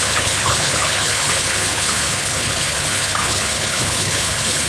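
Steady sizzle of frying in a wok as oyster sauce is poured onto wood ear mushrooms and chilli, with a few light spatula taps in the first second or so.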